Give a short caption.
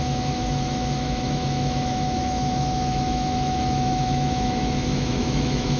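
Atlas Copco GA 75 oil-injected rotary screw air compressor with a 75 kW electric motor, running steadily under pressure: a loud, even machine hum with several steady tones over a rush of air.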